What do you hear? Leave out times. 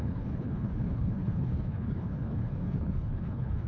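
A 2019 Ford Mustang GT's 5.0-litre V8 and its tyre and road noise, heard from inside the cabin as the car cruises steadily in fourth gear.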